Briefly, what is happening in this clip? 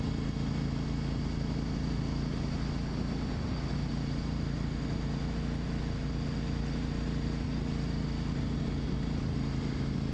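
Honda RC51 SP2's 1000cc V-twin engine running at a steady cruise, its note holding one pitch throughout, over a constant rush of wind and road noise.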